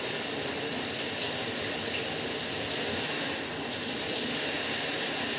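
Water spraying steadily from a handheld LED shower head onto the shower wall, a constant hiss of running spray.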